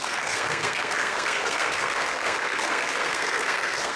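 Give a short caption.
Audience applauding.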